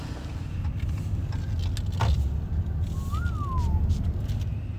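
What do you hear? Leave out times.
Low, steady rumble of a motor vehicle's engine.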